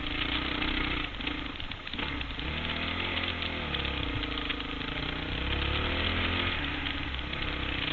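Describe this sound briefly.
Honda dirt bike engine running as the bike rides a dirt trail.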